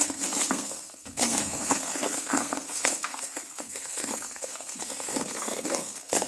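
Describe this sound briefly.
Fingers crumbling and rubbing dry sand-cement dirt, the powder and grit sifting onto a sheet of brown paper with a continuous crackly, gritty rustle.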